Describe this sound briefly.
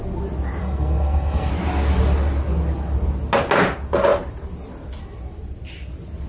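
Pliers bending thick electric-shower heating wire by hand: faint small clicks and scrapes of metal on metal.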